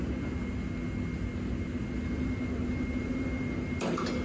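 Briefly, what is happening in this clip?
A roll-over grain-trailer sheet being wound up with a long hand crank, over a steady low hum.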